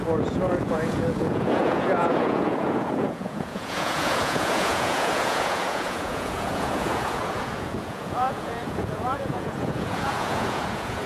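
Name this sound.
ocean waves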